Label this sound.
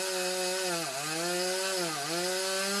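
chainsaw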